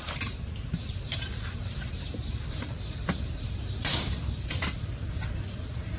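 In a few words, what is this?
knocking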